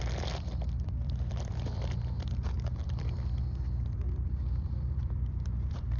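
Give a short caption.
A steady low engine-like drone, with crackling and rustling of a clear plastic bag being handled close to the microphone.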